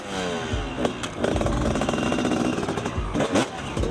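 Two-stroke freestyle motocross bike engine revving in repeated blips, its pitch rising and falling, with a few heavy low thumps mixed in.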